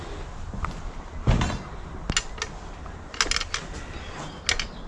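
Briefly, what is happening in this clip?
Handling noise from a hand-held object being turned and moved: scattered clicks and knocks.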